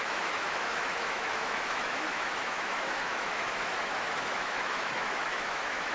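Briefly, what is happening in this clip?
Large concert audience applauding steadily, a dense, even sound of many hands clapping.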